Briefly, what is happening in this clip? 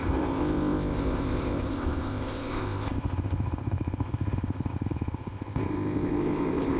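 Single-cylinder four-stroke dual-sport motorcycle engine (Suzuki DR-Z400) running under way.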